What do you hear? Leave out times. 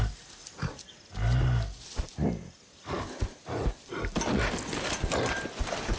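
A gorilla giving short, deep grunts.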